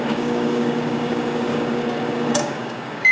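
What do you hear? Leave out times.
Cetron microwave oven keyed on with three beeps.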